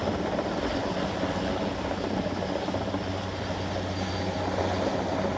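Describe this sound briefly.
Helicopter hovering close overhead with a load on its long line, its rotor and engine running steadily and loudly.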